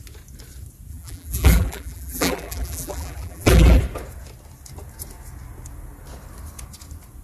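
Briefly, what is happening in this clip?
Small clicks and handling noises.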